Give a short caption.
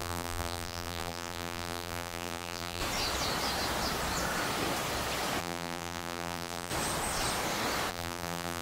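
Breeze rustling steadily through tall grass.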